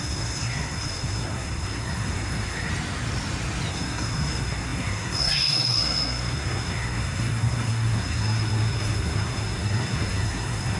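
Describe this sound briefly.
Outdoor ambience: a steady low rumble with scattered short, high chirping calls.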